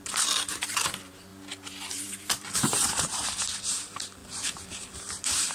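A sheet of copy paper being folded and creased by hand: irregular crisp rustling and crinkling as fingers press the folds flat, with a few sharp crackles, the sharpest a little past three seconds in.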